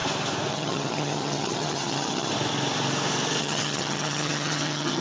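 A motor engine running steadily, its hum growing louder toward the end.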